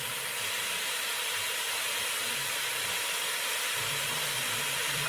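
Steady sizzling hiss of rice and shrimp frying in olive oil in a Ninja Foodi multicooker pot.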